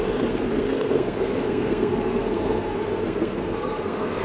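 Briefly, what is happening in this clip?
Steady rushing noise of riding a bicycle on the road, wind on the microphone mixed with tyre noise.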